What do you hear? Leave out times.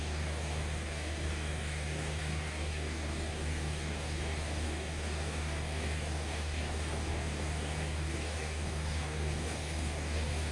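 Handheld electric grinder sharpening the carbide buttons of a borewell button drill bit: a steady motor drone with grinding hiss.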